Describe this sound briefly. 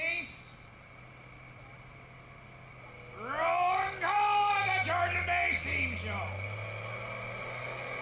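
Antique tractor engine working hard under load as it pulls the weight sled and puffs black smoke.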